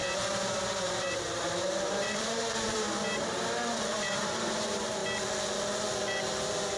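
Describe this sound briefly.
Cheerson CX-20 quadcopter in return-to-land mode, its four motors and propellers making a steady whine of several tones that drift up and down in pitch.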